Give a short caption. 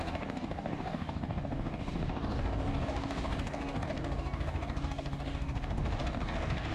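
Robinson light helicopter in flight on a slow, steep approach, its rotor and engine running steadily.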